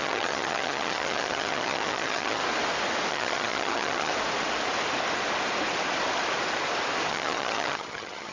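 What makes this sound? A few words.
river rapids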